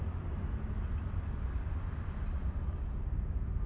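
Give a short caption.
Wind rumbling on the microphone over a steady wash of distant road traffic.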